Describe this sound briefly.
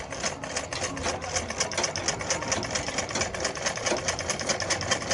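Domestic sewing machine running steadily, its needle mechanism clattering in a fast, even rhythm as it stitches down the folded hem of a mekhela.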